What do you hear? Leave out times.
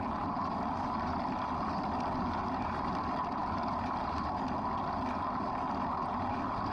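A steady, unchanging drone of a running motor vehicle, the same pitch and loudness throughout.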